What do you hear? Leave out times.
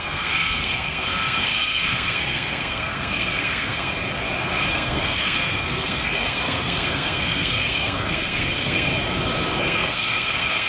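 English Electric Lightning's twin Rolls-Royce Avon turbojets running on the ground: a steady high turbine whine over a jet rumble.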